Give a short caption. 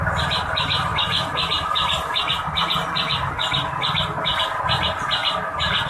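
A small bird chirping over and over, faintly.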